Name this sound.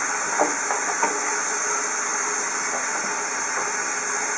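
faucet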